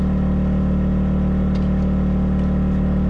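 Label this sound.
circular saw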